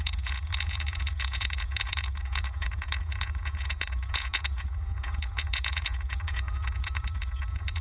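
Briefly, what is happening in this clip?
Golf cart driving along, heard from a camera mounted on it: a heavy, steady wind rumble on the microphone with rattling over it, and a faint whine that rises in pitch a few times as the cart picks up speed.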